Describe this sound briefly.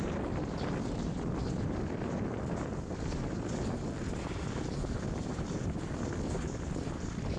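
Wind buffeting the camera microphone: a loud, steady, gusting low rumble.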